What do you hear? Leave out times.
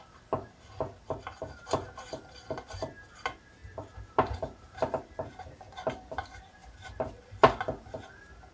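Hex key turning a crankcase bolt by hand into a chainsaw's aluminium crankcase halves.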